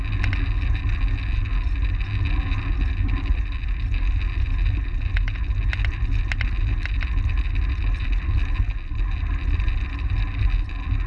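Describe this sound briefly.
Steady, loud rush of wind over a bike-mounted camera's microphone as a track bike races at speed, with the hum of its tyres and drivetrain beneath. Scattered small clicks run through it.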